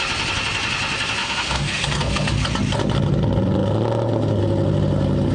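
Ford Mustang GT's 4.6-litre two-valve V8 just after a start, heard at the exhaust: it runs at a fast, rough high idle, then drops and settles into a steady idle about two and a half seconds in. It is a morning cold start, and the owner says she wasn't very happy.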